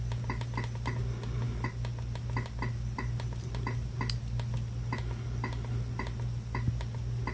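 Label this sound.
remote control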